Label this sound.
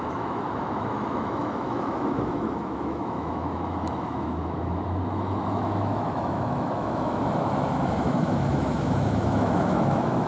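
traffic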